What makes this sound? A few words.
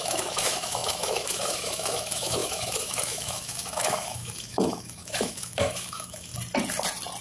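pouring water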